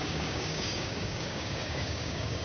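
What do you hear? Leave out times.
Cars of a double-stack intermodal train rolling past: a steady, continuous rumble of steel wheels on the rails.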